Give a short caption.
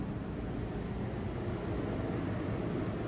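Steady hum of an MTR M-train standing at the platform with its doors open, mixed with the even rumble of the underground station, with no sudden events.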